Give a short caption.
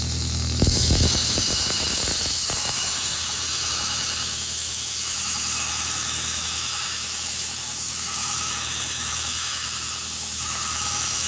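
Belt grinder running, with the steel blade of an old putty knife pressed to the moving belt: a steady grinding hiss and squeal over the motor's hum, with a few jolts as the blade meets the belt.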